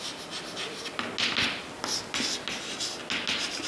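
Chalk writing on a chalkboard, quiet: short taps and scratches of the chalk strokes, coming in small clusters.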